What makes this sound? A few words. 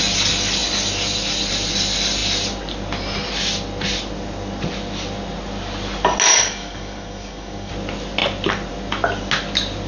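whetstone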